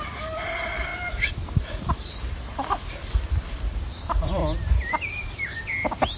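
Young chickens calling. Near the start a young cockerel crows in one long held note lasting about a second and a half; after that come several short squawks that slide upward in pitch.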